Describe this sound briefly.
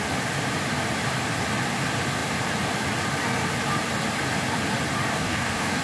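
Steady rushing of a small waterfall pouring into a pool, with faint voices of adults and children bathing in it.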